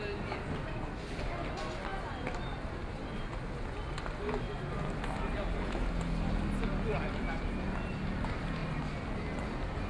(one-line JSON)
{"title": "Shilin Station, Taipei - The plaza at night", "date": "2013-10-22 18:29:00", "description": "Go out to the plaza from the station, Traffic Noise, Above the train tracks running through, The crowd, Binaural recordings, Sony PCM D50 + Soundman OKM II", "latitude": "25.09", "longitude": "121.53", "altitude": "13", "timezone": "Asia/Taipei"}